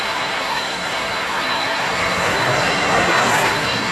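Boeing 747-400F freighter's four turbofan engines at taxi power: a steady rushing noise with a thin high whine. The noise swells and peaks in a brief loud rush about three and a half seconds in, then eases.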